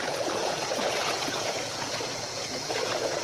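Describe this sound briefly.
Water splashing and lapping in a steady rush, with small scattered splashes and a faint steady high whine.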